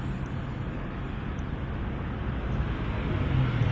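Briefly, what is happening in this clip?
Road traffic, with several cars passing close one after another, their engines humming under the tyre noise.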